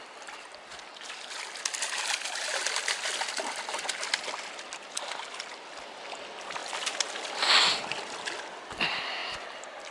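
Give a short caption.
Shallow river water running over pebbles, with a hooked pink salmon splashing in the shallows as it is drawn in on the line.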